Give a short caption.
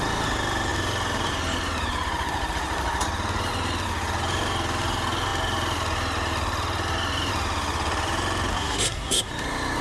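Yezdi Adventure motorcycle's single-cylinder engine running steadily, its pitch rising and falling at times.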